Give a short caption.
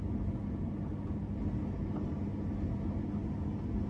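A machine running with a steady motor hum.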